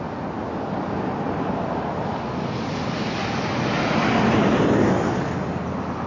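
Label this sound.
jet engine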